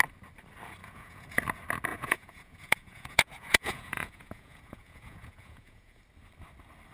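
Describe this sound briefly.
Fast river water rushing and splashing around a wading angler, with irregular splashes, knocks and handling noise while a fish is landed in a net.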